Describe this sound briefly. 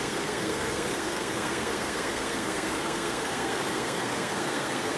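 Multi-blade granite block cutter sawing through a granite block: a steady hiss of the water-cooled circular blades grinding stone, mixed with the spray of cooling water.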